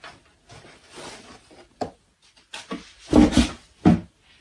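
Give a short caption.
Tissue paper and clear plastic wrapping rustling and crinkling in irregular bursts as they are handled and pulled from a cardboard shoe box, with a few sharp knocks.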